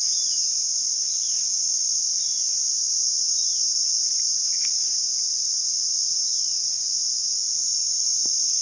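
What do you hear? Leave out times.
Steady, high-pitched insect chorus, an unbroken shrill drone.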